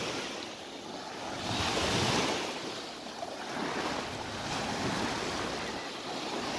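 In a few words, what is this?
ocean waves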